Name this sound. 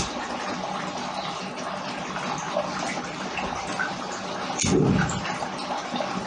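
lighter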